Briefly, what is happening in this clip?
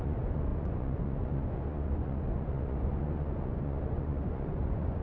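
Loud, steady outdoor ambience: a dense low rumble of noise with no separate events standing out.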